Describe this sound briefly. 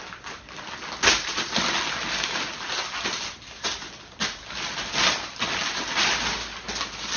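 Plastic grocery bag and candy wrappers crinkling and rustling in irregular bursts as snacks are pulled out and spread around, with a few sharper crackles.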